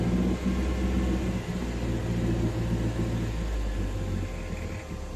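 1970 Freeman 23 motor cruiser's engine picking up revs as the throttle lever is pushed forward, running steadily at around 2,000 rpm, then easing back a little near the end.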